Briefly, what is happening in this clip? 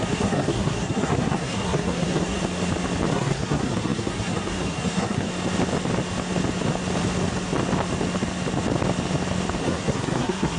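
Suzuki V-Strom V-twin motorcycle riding at a steady speed, its engine note holding steady under a heavy wash of wind noise on the microphone.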